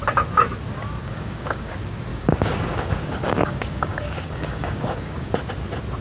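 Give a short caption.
Crickets chirping steadily, a faint even pulse, with a few sharp knocks.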